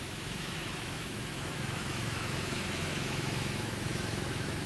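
A motor vehicle's engine running steadily with road noise, getting a little louder about two seconds in.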